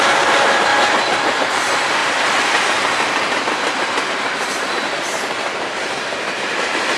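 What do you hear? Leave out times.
Freight train rolling past, its wheels clicking over the rail joints.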